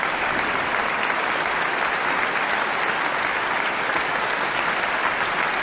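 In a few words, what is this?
applause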